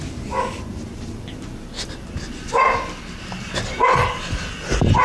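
A dog gives four short barks, the first one faint. A low thump comes near the end.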